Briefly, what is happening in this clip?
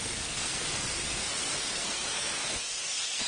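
Handheld electric angle grinder with an abrasive disc grinding rust off a steel scooter muffler, stripping it to bare metal for restoration. The steady, loud grinding hiss dips briefly a few times along the way.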